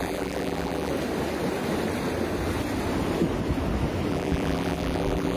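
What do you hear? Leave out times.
Water rushing steadily in a shallow channel, a constant even noise that does not let up.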